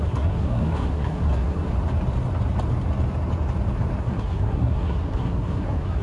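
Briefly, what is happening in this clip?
Steady low rumble of a box truck driving on the highway, its engine and road noise heard from inside the cab, unbroken throughout.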